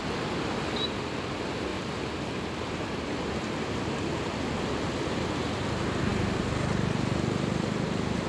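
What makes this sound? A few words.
river water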